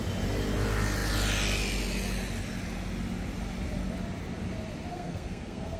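Busy city street ambience: a steady low traffic rumble, with a vehicle passing and its hiss falling in pitch about a second in.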